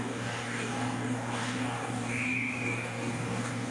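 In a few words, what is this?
whistle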